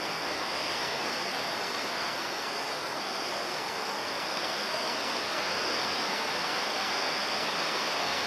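Steady outdoor rushing noise, an even hiss without any distinct knocks or calls.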